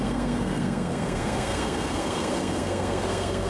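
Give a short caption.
Chao Phraya river boat's diesel engine running steadily under way, with the wake churning and rushing along the hull.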